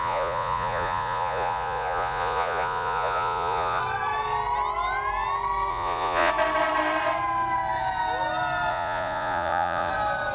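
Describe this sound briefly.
Several fire trucks' sirens sounding at once.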